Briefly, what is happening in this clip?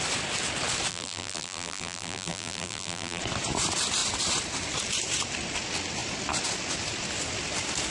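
Dry leaves crackling and rustling as a person moves and handles the leaf litter on a stony riverbank.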